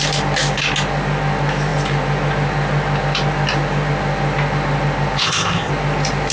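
Scattered sharp light clicks and taps of tools and containers being handled: a quick cluster in the first second, a louder pair about five and a half seconds in, and a few single ticks between. Under them runs a steady low hum, typical of the cooling unit of a rolled-ice-cream cold plate.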